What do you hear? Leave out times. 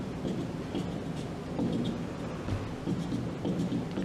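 Marker drawing short dashes on a whiteboard: faint, irregular taps and brief scratchy strokes.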